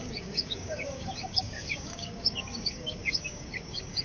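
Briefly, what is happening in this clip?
Young grey francolin (partridge) chicks peeping.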